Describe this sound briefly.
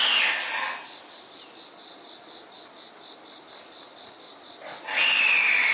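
Two loud hisses of air vented from a JR 313 series electric train standing at the platform, each with a falling whistle.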